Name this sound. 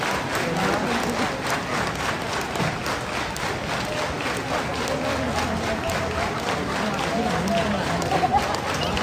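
crowd applause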